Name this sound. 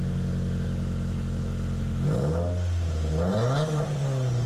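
car exhaust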